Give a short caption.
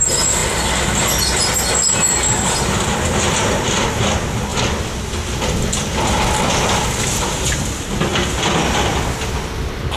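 Demolition excavator at work on a concrete building: steady machine noise with crunching, scraping and clattering debris, and high metallic squeals scattered through.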